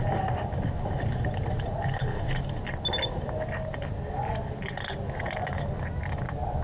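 A calico cat chewing crunchy snack chips, with faint, irregular crisp crunches. The loudest crunch comes about four and a half seconds in.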